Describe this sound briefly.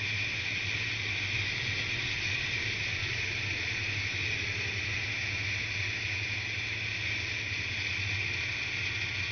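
Snowmobile running steadily along a trail at constant speed: a low engine drone with a steady high whine over it, unchanging throughout.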